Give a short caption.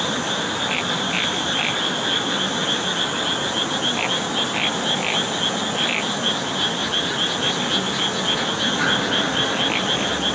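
Frogs calling on a summer night.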